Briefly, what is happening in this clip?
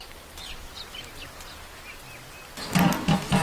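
Scattered bird chirps over quiet rural ambience.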